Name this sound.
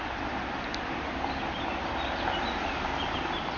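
diesel locomotive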